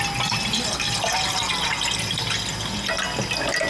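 Broth being poured from a 1-litre carton into a pot of liquid, splashing unevenly as it fills.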